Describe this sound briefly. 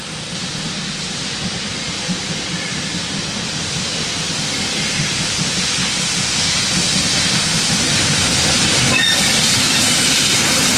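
Steam train approaching and passing close by: the sound builds.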